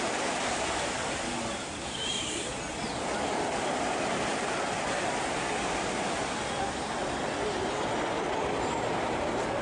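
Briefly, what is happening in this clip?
Steady rushing wash of small waves breaking on a sandy beach, swelling and easing slowly.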